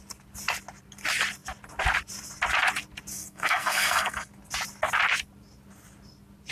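A run of short, irregular rustling and scraping handling noises close to the microphone, about a dozen in a row, with a brief pause about five seconds in.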